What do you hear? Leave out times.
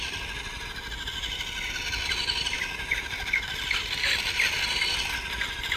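Electric radio-controlled car motors whining, the pitch gliding up and down as they speed up and slow down.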